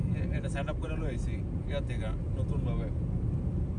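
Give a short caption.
Steady low road and engine rumble heard from inside a moving car.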